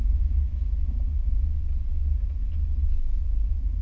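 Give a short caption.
Dodge Hemi V8 running at low speed, a steady deep rumble heard from inside the car's cabin.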